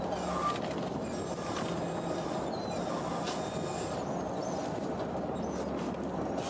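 Fishing boat's engine and deck crane machinery running steadily while a brailer net of fish is hoisted, with a few short, high squeaks through it.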